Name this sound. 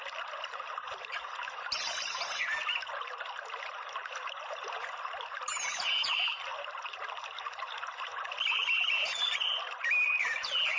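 thrush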